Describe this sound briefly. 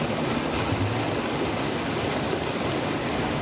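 Sea waves washing over and splashing among shoreline rocks: a steady hiss of surf, with a few slightly louder splashes.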